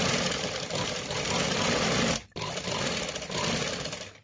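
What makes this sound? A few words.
sewing machine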